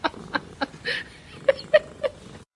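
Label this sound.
running water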